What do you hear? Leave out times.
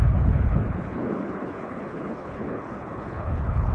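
Jet airliner engines passing close.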